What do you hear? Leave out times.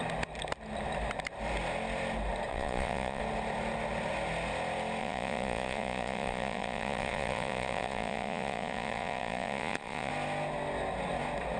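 IMCA Hobby Stock race car's engine, heard from inside the cockpit while racing on a dirt oval, its pitch swelling up and falling back again and again as it accelerates down the straights and backs off for the turns. A few brief knocks cut through it.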